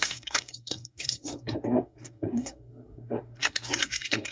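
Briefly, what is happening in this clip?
Foil trading-card booster-pack wrappers crinkling as they are handled, in many short, irregular crackles.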